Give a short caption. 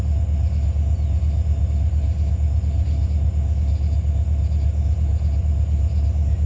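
Norfolk Southern SD40-2 diesel-electric locomotives idling: a steady, even low rumble with a faint steady whine above it.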